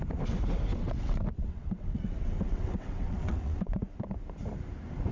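Motor scooter's small engine running with rattle as it rolls up at low speed. The low rumble drops off about one and a half seconds in, leaving uneven clatter and knocks.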